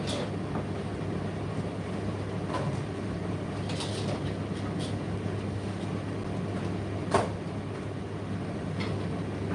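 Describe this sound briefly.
Indesit IDC8T3 condenser tumble dryer running a drying cycle: a steady hum from the drum motor and fan, with irregular clicks and knocks from the load tumbling in the drum.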